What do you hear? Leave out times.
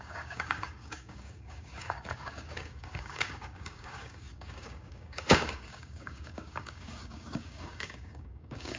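Cardboard packaging and plastic outlets being handled as they are unboxed: irregular clicks, taps and scrapes, with a few sharper knocks.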